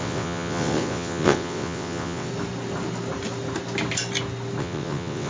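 Scattered metallic clunks and clinks as a Malibu engine's cylinder head, with its exhaust manifold still attached, is turned over on a wooden workbench. A steady low hum runs underneath.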